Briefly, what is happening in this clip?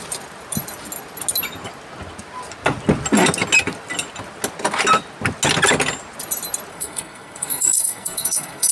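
Metal clinking and rattling as an old iron door lock and latch bar are handled by hand.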